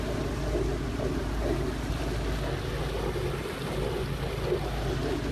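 A 1981 C&C 36 sailboat under way on choppy water: a steady rush of water and wind, with a low, even hum underneath.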